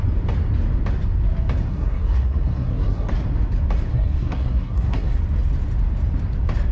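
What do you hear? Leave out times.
Freight train wagons running on the track: a steady heavy rumble with a continuous clatter of wheel clicks over the rail joints.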